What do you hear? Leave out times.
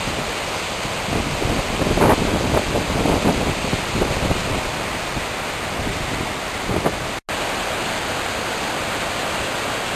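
Floodwater rushing and churning over a waterfall and dam, a loud, steady wash of white-water noise.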